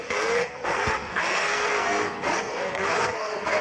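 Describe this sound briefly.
Supercharged burnout car's engine revving hard at high revs while its rear tyres spin in thick smoke. The engine note keeps rising and falling, with frequent brief dips as the revs drop and pick up again.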